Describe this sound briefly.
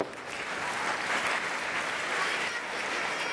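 A table tennis ball struck a couple of times with sharp clicks as the rally ends.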